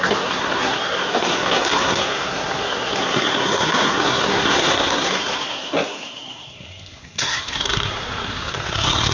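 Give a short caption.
Kubota M6040SU tractor's four-cylinder diesel engine running steadily under load as its front blade pushes soil along a bank, with scattered knocks from clods and stones.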